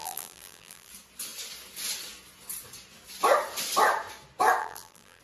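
A small dog barking three times in quick succession, about half a second apart, in the second half.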